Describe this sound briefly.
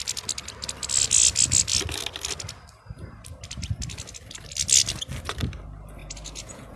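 European goldfinches at a sunflower-seed feeder.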